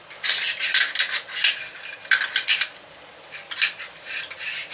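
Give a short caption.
Metal parts of a disassembled rifle being handled: a scattered run of light metallic clicks, clinks and short scrapes.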